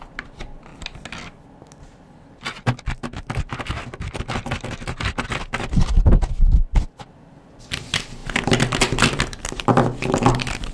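Plastic Pensan Jumbo felt-tip markers clicking and rattling against each other and their clear plastic tray as they are lifted out and gathered into a bunch by hand, with a heavier knock about five and a half seconds in.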